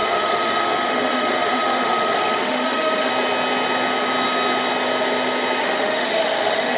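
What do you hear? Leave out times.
Sun Joe SBJ601E 10-amp electric leaf blower running on its high speed (stage 2): a steady whine over a rush of air.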